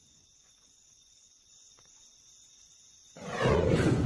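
Night insects, likely crickets, chirring as a faint, steady high-pitched drone. About three seconds in, a sudden loud, deep sound swells up and holds to the end.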